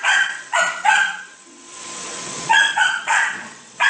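Small dog barking in short, high yips: a quick run of three, a pause of about a second and a half, then four more.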